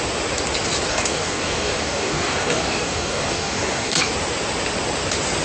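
Banana leaves being pulled and broken off the plant by hand: a few short sharp snaps, the loudest about four seconds in, over a steady background hiss.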